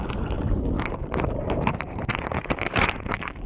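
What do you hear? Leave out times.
Rushing waterfall whitewater heard from a camera tumbling through it and lodged in a rock crevice: a dense, muffled churning with little treble, broken by many sharp knocks as the camera strikes rock.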